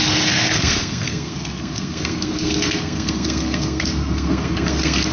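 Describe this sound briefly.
Excavator engine and hydraulics running steadily under a Westtech Woodcracker C350 felling shear while a cut tree comes down.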